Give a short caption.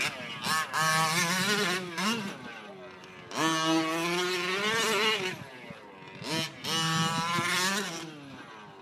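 Small two-stroke gas engine of a 1/5-scale RC short course truck racing around a dirt track, revving up and easing off again and again with the throttle.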